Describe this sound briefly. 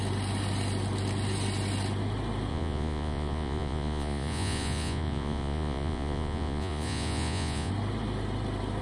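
Lincoln SA-200 engine-drive welder running under welding load, its engine note shifting several times as the spool-gun arc draws current and lets off. The hiss and crackle of the aluminum MIG arc comes in stretches.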